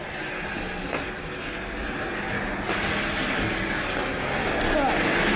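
Steady background hum of a shop with a few light clicks, and faint voices coming in near the end.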